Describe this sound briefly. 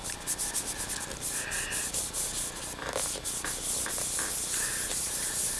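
Palms rubbing over the back of a cardstock tag pressed onto wet paste: a run of short, scratchy strokes of skin on paper.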